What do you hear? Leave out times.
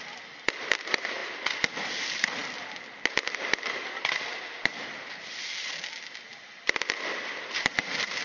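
Fireworks shells bursting overhead: irregular sharp bangs, some single and some in quick clusters, with crackling between them.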